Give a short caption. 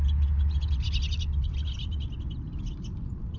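Small feeder birds chirping and twittering in rapid high runs.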